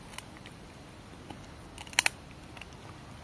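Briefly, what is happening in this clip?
Maremma sheepdog puppy gnawing a wooden stick: a few sharp cracks and crunches of the wood between its teeth.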